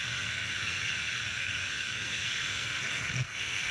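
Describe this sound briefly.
Freefall wind rushing over a helmet-mounted camera's microphone, a loud steady rush.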